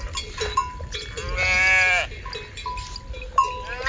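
Sheep bleating twice, one long call about one and a half seconds in and another starting near the end, over the repeated ringing of small livestock bells.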